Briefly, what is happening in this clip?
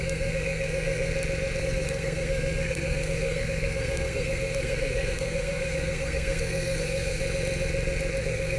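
Underwater scooter (diver propulsion vehicle) motor running steadily, a constant hum with a steady whine.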